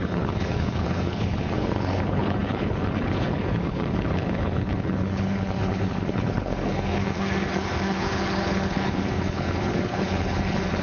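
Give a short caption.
Multirotor drone's electric motors and propellers running with a steady drone-like hum, recorded on the drone itself, with wind noise on the microphone.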